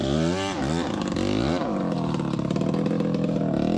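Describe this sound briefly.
Dirt bike engine being ridden, its revs rising and falling over and over with the throttle.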